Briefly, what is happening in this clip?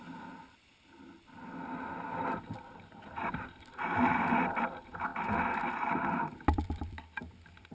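Small sea waves washing up the sand and splashing close to the microphone.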